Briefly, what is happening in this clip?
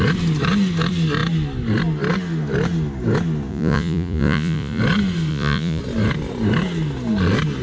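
Twin-cylinder 204cc two-stroke drag-scooter engine being blipped over and over.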